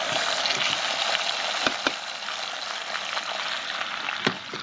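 Beef brisket searing in ghee in an Instant Pot on high sauté, sizzling steadily as the freshly flipped second side browns. A few sharp clicks of metal tongs against the stainless steel inner pot come about two seconds in and again near the end.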